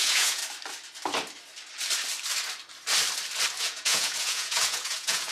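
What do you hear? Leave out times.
Aluminium foil crinkling and crackling as it is pressed, folded and smoothed into a metal baking pan.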